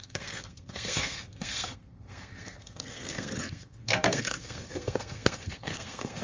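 A small, tightly packed cardboard box being opened by hand: tearing and rustling of tape and packing material in uneven bursts, with scrapes and light clicks.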